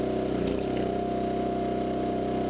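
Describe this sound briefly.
Small gasoline engine of a 20-ton Powerhorse horizontal dual-split log splitter running steadily, driving the hydraulic pump while logs are split. Its note changes briefly a few times, as the hydraulic load comes and goes.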